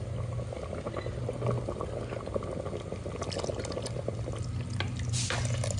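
Thin rice-flour slurry being poured into a simmering vegetable stew in a clay pot while a steel spoon stirs, with soft liquid sounds and light scattered clicks of the spoon against the pot over a low steady hum.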